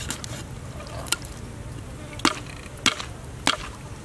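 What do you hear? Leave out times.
Water splashing and trickling as a whole plucked raw chicken is dunked and rinsed by hand in open water.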